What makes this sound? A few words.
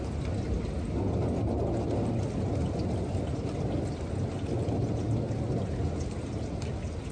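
thunder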